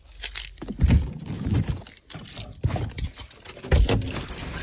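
Bumps, clicks and rustling of things being handled inside a car, with two heavy thumps, one about a second in and one near four seconds in.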